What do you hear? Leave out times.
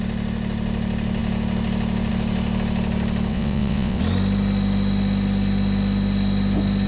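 Kubota BX1880 compact tractor's three-cylinder diesel engine running steadily while the tractor drives along.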